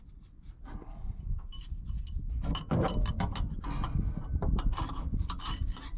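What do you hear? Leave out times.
Hand work on a tractor's fan drive pulley: irregular metal clicks, scraping and dull knocks as parts and tools are handled.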